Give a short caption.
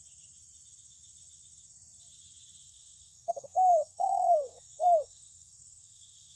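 Spotted dove cooing.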